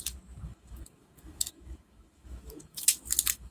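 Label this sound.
cutters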